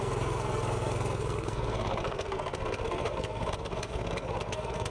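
Mini bike's small single-cylinder engine running under way, with the choke brought in a tiny bit to try to cure its bogging, which is taken for a lean mixture. The engine runs loudest for about the first two seconds, then eases off a little.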